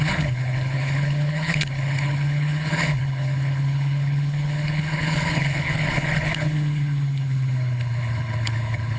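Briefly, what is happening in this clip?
Go-kart engine running steadily at high speed.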